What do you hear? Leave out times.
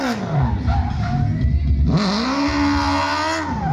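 Small stunt car's engine revving up and down again and again, with tyres squealing as they spin on the tarmac.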